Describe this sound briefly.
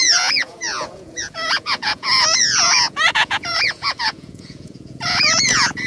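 Nestlings begging in the nest.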